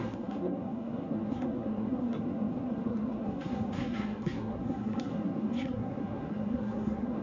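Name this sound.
metal shrinker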